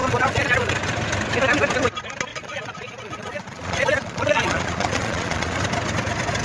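Men's voices talking over a steady low engine-like hum, with a quieter lull in the talk a couple of seconds in.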